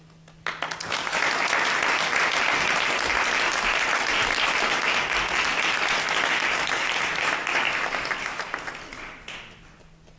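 Audience applauding: the clapping starts suddenly about a second in, holds steady, then dies away near the end.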